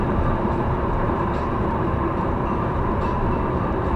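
Steady road and tyre noise of a car cruising at highway speed, heard from inside the cabin: an even low rumble that holds level with no change.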